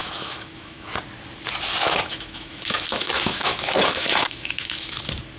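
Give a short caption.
Apple Watch packaging being unboxed by hand: paper tear strips and wrappers ripping and crinkling, with irregular clicks and taps as the box and its contents are handled.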